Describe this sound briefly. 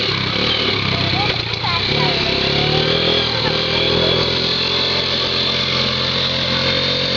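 A child's small four-wheeler engine running as it is ridden around, its pitch rising and falling.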